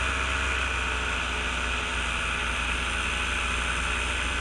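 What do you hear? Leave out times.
Small ultralight aircraft's engine droning steadily in cruise, mixed with heavy wind rush over the microphone from the open cockpit.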